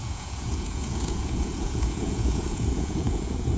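Vegetables sizzling in hot oil in a pan on a portable gas stove, with the burner's steady hiss and a low rumble of wind on the microphone.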